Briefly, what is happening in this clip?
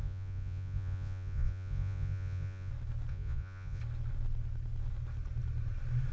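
Off-road 4x4 engine running in a low, steady rumble.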